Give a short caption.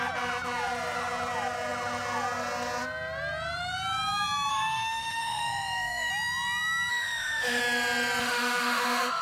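Several fire engine and ambulance sirens sounding together, their wails and yelps rising and falling over one another as the convoy moves slowly along the street.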